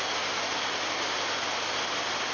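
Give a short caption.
Steady outdoor ambience by a forest pool.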